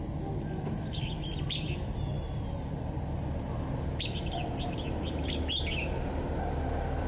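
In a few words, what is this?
bulbul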